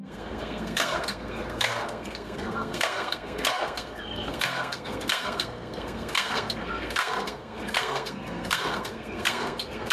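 Repeated sharp knocks at a steady pace, about one every three-quarters of a second, over a steady low rumble.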